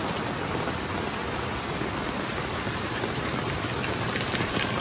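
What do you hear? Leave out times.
Heavy rain falling steadily, an even hiss of drops striking surfaces.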